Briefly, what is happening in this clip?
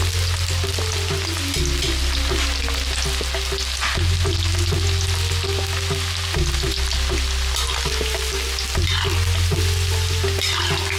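Batter-coated cauliflower pieces deep-frying in hot oil in an aluminium kadai, sizzling steadily. Now and then a metal slotted spoon scrapes and knocks against the pan as the pieces are turned.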